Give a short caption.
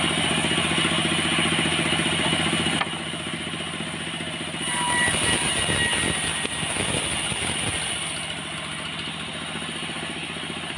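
Engine-driven portable sawmill running steadily while its saw rips dry salam (Indonesian bay leaf) timber.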